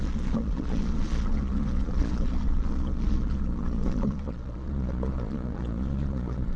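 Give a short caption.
Personal watercraft engine running steadily on open, choppy water, with a low hum under water rushing and wind buffeting the microphone.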